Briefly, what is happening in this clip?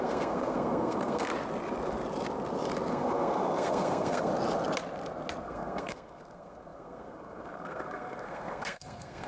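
Skateboard wheels rolling on rough asphalt, with several sharp clacks of the wooden board popping and landing.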